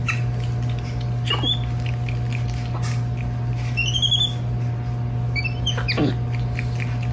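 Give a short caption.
Capuchin monkeys giving short, high chirps and squeaks scattered throughout, some in quick runs, with a few longer whistles falling sharply in pitch. A steady low hum runs underneath.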